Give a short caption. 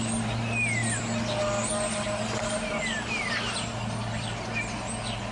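A flock of starlings calling: many short whistles and chatters.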